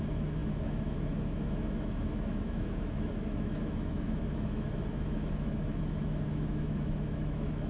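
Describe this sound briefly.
Steady low drone of a Boeing 737-800's jet engines and cabin air, heard from inside the cabin, with a constant low hum. The engines hold one setting throughout.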